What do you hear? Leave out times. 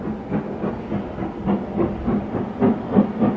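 Steam locomotive working a train, its exhaust beats coming in a quick, regular rhythm and growing steadily louder as it approaches.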